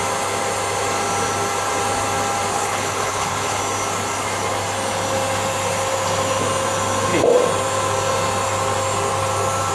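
Stand mixer running steadily with its wire whisk, whipping meringue in a steel bowl: a constant motor hum. A brief, sharper sound cuts in about seven and a half seconds in.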